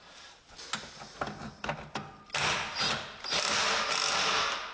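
Hand ratchet clicking as bolts on the front carrier are worked. It starts as scattered clicks, then turns into a loud, rapid run of clicking about two and a half seconds in that fades away near the end.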